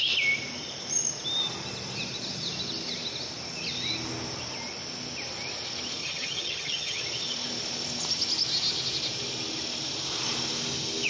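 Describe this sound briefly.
Summer outdoor ambience of birds chirping and calling over a steady high insect buzz.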